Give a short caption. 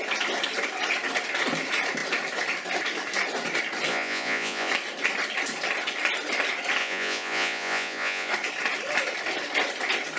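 Audience applauding steadily.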